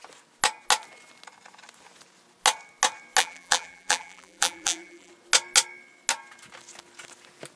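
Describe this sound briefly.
Upholstery staple gun firing staples through the recliner's outside arm panel into its wooden frame.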